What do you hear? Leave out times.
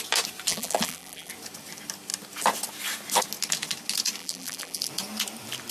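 Handling and reassembly of a Panasonic EZ75A7 impact driver: scattered clicks, taps and rattles of its plastic housing and small parts being fitted together by hand.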